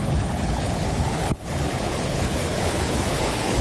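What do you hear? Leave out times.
Muddy floodwater rushing in a flooded channel: a loud, steady rush of water noise.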